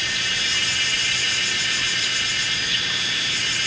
種瓜路, 桃米里 Nantou County - Cicada and Bird sounds
Cicada sounds, Bird sounds
Zoom H2n Spatial audio
6 June 2016, 17:37